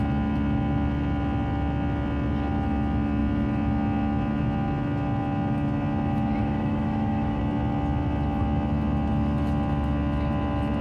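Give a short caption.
Airbus A321 jet engines droning steadily in the passenger cabin during the climb after takeoff.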